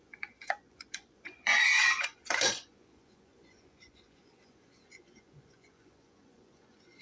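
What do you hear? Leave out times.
Small plastic clicks, ticks and rattles as a screwdriver works at a Tomy Fearless Freddie toy engine and its plastic body is taken off the chassis.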